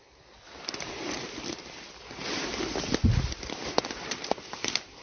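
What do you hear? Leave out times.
Tall dry weeds and brush rustling and crackling against clothing and the camera as people push through on foot, with footsteps.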